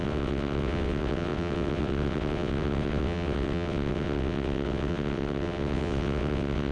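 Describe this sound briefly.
Korail Line 4 electric multiple unit running at speed, heard from inside the passenger car: a steady rumble of wheels on rail and running gear.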